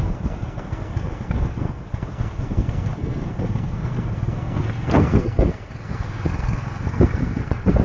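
Motorcycle running along a rough dirt track, its engine under heavy wind buffeting on a phone's microphone. The buffeting gets louder and more jolting about four and a half seconds in and again near the end.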